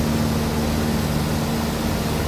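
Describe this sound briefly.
Cessna 150's four-cylinder piston engine and propeller running steadily in level flight, heard from inside the cabin with a constant rush of air noise.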